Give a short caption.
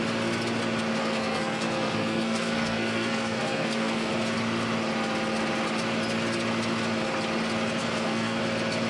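A John Deere 8100 tractor's six-cylinder diesel engine running steadily under load while it pulls a disk ripper through the soil, heard from inside the cab.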